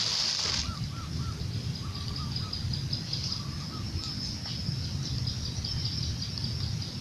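Insects trilling steadily in the background, with a few faint chirps. A brief rustle comes at the very start.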